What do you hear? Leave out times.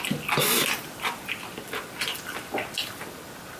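Close-miked chewing of crispy deep-fried battered pork in sweet-and-sour sauce (tangsuyuk): irregular crunches and bites with wet chewing in between.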